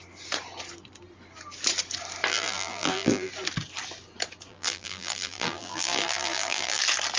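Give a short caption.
A trading-card pack's wrapper being handled and torn open, crinkling and tearing.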